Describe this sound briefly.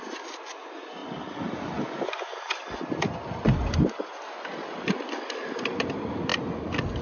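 Handling noise from plastic door trim and a cloth-taped wiring harness being worked by gloved hands: scattered clicks and rustling.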